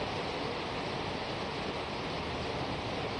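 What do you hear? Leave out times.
River rapids rushing steadily, a loud even wash of whitewater.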